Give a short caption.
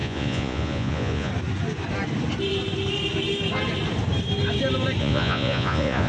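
Outdoor road traffic ambience: a steady bed of passing vehicles.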